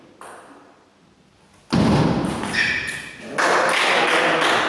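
Table tennis point being played: a loud thump at the serve about two seconds in, then the ball cracking off bats and table in quick succession, about three hits a second.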